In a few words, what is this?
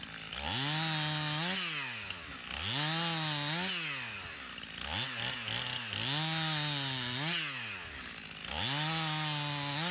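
chainsaw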